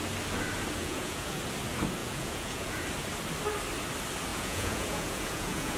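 Steady rushing noise of rain, with a couple of faint knocks.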